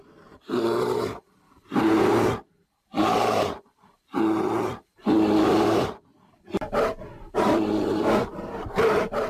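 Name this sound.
bear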